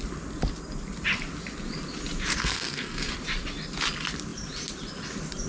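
Footsteps on a forest trail: irregular steps, with a few louder ones a little past the middle.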